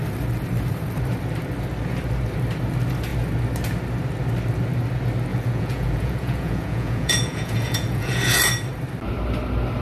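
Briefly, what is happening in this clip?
Metal ladle and spoon clinking against a steel pot and a china bowl as soup is served, over a steady low hum.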